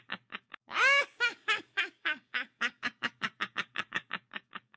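A rapid, cackling laugh: short high notes about five a second, with one longer rising-and-falling whoop about a second in, ending abruptly near the end.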